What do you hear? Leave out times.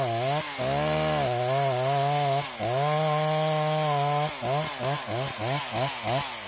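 Freshly rebuilt Stihl 064 two-stroke chainsaw being revved hard again and again.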